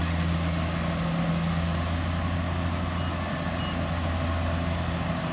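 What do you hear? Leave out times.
Rice combine harvester on tracks, its diesel engine running steadily as it cuts through the paddy.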